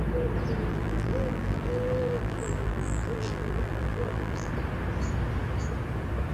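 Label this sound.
pigeon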